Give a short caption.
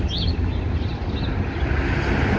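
A vehicle passing on the street.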